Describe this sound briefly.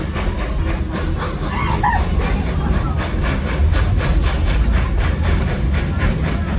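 Heritage passenger train car rolling along the track, heard from inside its open-sided car: a steady low rumble with a rapid, continuous clickety-clack rattle of the wheels and car.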